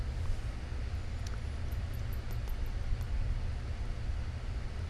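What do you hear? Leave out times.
A steady low rumble, with a few faint light clicks from handling the picked lock cylinder's metal plug and housing.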